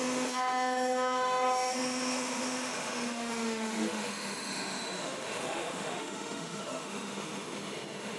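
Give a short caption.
CNC router spindle carving a wooden board with a carving bit.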